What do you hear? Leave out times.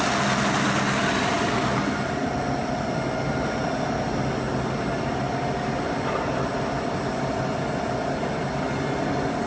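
Wood brushing sanding machine running, its spinning abrasive brush roller scrubbing the surface of a wood board with a loud, steady rushing noise over the machine's hum.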